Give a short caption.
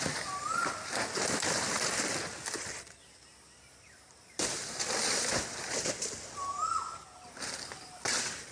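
Banana leaves and stalks rustling as they are handled and hacked with a machete, with several sharp knocks of the blade.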